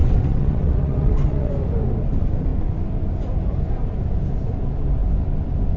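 Scania L94UB bus's engine and ZF gearbox driving the bus along, heard inside the passenger saloon: a steady low drone with a whine that drops in pitch about one and a half seconds in.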